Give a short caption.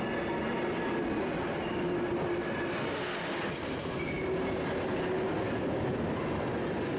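Intermodal freight wagons rolling past close by: a steady, loud rumble of steel wheels on rail with regular clacking over the rail joints and a faint, wavering wheel squeal.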